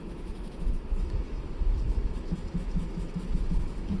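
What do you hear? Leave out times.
Pencil scratching on paper as a drawing is shaded, over a low rumble of hand and desk movement.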